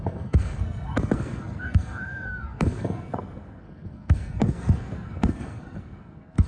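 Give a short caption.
Aerial firework shells bursting overhead: about a dozen sharp bangs at irregular intervals, each trailing off in an echo.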